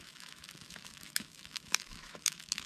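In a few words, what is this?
campfire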